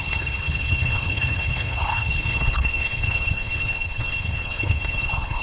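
Outdoor ambience: a steady high-pitched whine and a low rumble, with three short chirps spaced a few seconds apart.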